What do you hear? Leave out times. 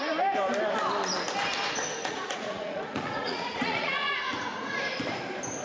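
A basketball game in a gym that echoes: the ball dribbles on the hardwood floor, sneakers squeak in short high chirps, and players and spectators shout and call out all the way through.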